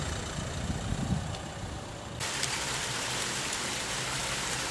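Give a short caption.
A Renault Captur driving past.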